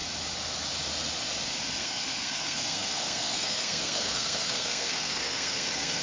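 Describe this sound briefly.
Steady rush of water from a small waterfall and rocky mountain stream.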